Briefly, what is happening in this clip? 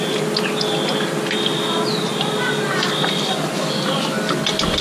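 Light metallic clicks and taps of two wrenches on the airless paint sprayer's gun-to-hose nut as it is loosened. Birds chirp faintly in the background.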